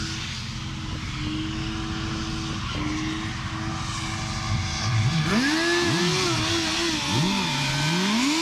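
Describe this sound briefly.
Motorcycle engine revved up and held at high revs for a long stretch during a rear-tyre burnout, the note steady and unbroken.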